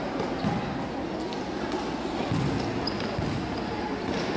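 A soccer ball thudding on a hard court, kicked and bouncing during play, four times, the loudest hits about halfway through. Voices murmur in the background.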